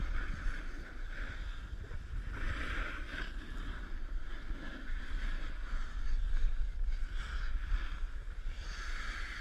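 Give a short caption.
Wind buffeting the microphone of a camera carried by a snowboarder riding down a groomed piste, with the hiss and scrape of the snowboard sliding over the snow.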